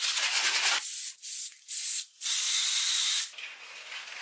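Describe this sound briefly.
Paint pouring briefly into the cup of a gravity-feed spray gun.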